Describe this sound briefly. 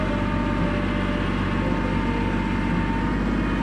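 Kubota compact tractor's diesel engine running under way as the tractor is driven.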